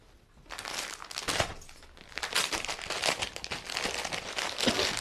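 Crinkling and rustling of a folded suit and its packaging being handled on a table, starting about a second in and going on in uneven bursts.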